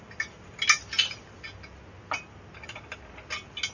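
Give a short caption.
Scattered light metallic clinks and taps of a steel motorcycle crash bar.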